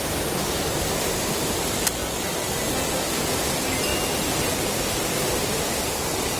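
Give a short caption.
Steady rushing of water pouring over a concrete river weir, an unbroken even noise.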